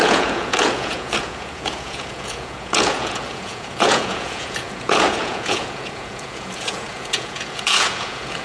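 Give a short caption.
Sharp, crisp claps and thuds, about seven of them at irregular intervals, from a guard drill squad moving in unison: M1 rifles slapped and handled in silent drill and boots striking the stone paving.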